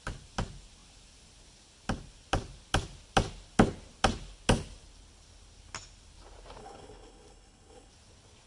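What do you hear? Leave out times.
Hammer driving nails into wooden framing.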